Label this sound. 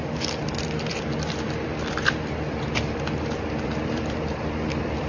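machine hum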